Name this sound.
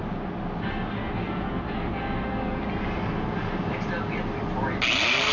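angle grinder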